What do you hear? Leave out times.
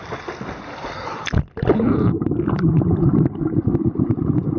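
Water heard through a camera microphone held under water in a swimming pool: a dense, muffled low rumble and gurgling with many small clicks of water and bubbles.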